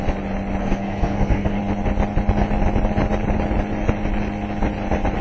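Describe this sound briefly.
Motor scooter engine running at a steady cruising speed on the open road, its drone holding a nearly level pitch, with wind rumbling on the microphone.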